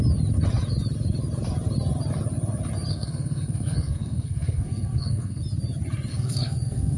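A low, uneven rumble of wind on the microphone, with small birds giving short, high chirps now and then.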